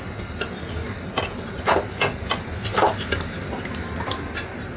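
Spatula scraping and knocking against the pressure cooker pot as cooked goat trotters in gravy are pushed out into a pan of liquid: a scatter of light clicks and knocks, the loudest about two and three seconds in.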